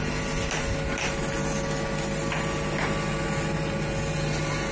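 Steady electrical hum with a faint high whine above it, and a few faint ticks in the first three seconds.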